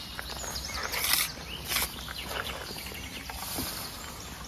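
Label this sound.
rustling vegetation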